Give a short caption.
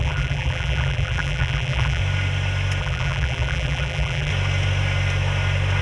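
Engine of a FourJet self-propelled crop sprayer running steadily while it sprays, growing gradually louder as it comes closer.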